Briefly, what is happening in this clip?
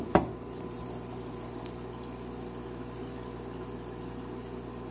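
Aquarium filtration running steadily.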